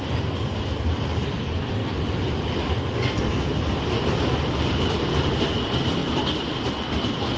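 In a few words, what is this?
noise, shout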